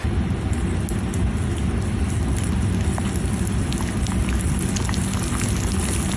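Rain falling steadily into a puddle and onto wet ground, a dense patter of many small drop impacts that starts suddenly just after the beginning.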